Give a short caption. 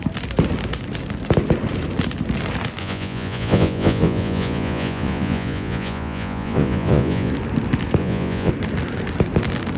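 Fireworks going off: the fizzing hiss of ground spark fountains, with frequent sharp cracks and pops scattered through it.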